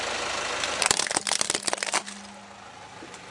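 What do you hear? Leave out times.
A car tyre rolling over and crushing plastic toy vehicles one after another.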